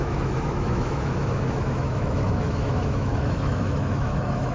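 McCormick farm tractor's diesel engine running steadily under load as it pulls a tillage implement through the soil.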